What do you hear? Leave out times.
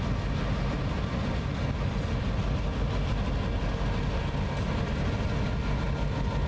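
Diesel-electric locomotives of the Florida Central Railroad rolling slowly past close by, their engines making a steady rumble with a thin, steady whine above it and a few faint clicks.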